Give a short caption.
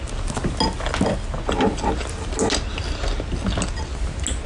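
Close-up chewing of a mouthful of savory bread bun: irregular soft chewing and mouth sounds.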